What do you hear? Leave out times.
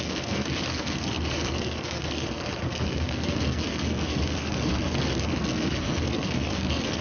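A car driving on a wet road, heard from inside the cabin: steady road and tyre noise with rain on the car.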